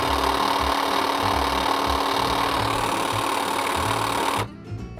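Cordless battery-powered hedge trimmer switched on and running free, not cutting, its blades going back and forth at high speed. It runs with a steady sound and cuts off suddenly about four and a half seconds in when the buttons are released.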